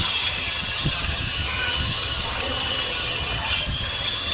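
Continuous rough cutting and scraping as a false ceiling is cut open overhead, with a steady high whine underneath.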